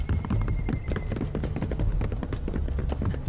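Many quick footfalls from several people running, a dense series of short knocks over a low rumbling bed, from the drama's sound track.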